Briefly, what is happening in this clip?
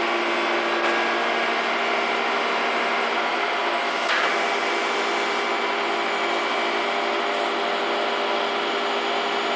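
Terex mine roof descaler running, a steady mechanical drone of several held tones.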